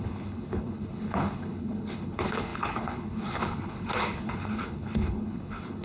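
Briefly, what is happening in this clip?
Handling of a 13-inch iPad Air being fitted into an ESR Rebound Hybrid Case 360, a clear hard back with a rubbery black bumper: about a dozen irregular clicks and taps as the tablet is set down and pressed into the frame.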